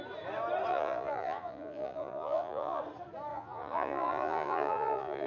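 Several men talking at once, overlapping voices in a street conversation.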